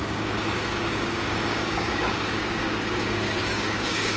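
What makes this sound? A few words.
heavy machinery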